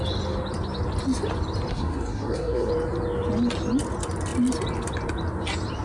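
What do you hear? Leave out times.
Small garden birds chirping and twittering.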